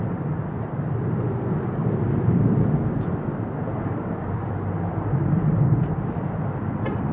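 Jet engine noise from a twin-engine Boeing 767 airliner climbing away after takeoff: a steady low rumble that swells and eases a little.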